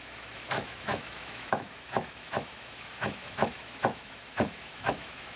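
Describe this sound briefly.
A large kitchen knife chopping and mincing lemongrass on a wooden cutting board.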